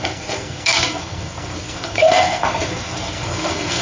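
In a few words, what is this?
frying food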